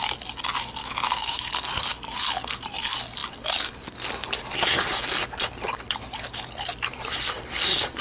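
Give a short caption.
Close-up chewing of deep-fried gimmari (battered seaweed roll) right at the microphone: an irregular run of crisp crunches and crackles from the batter, with softer chewing of the chewy inside.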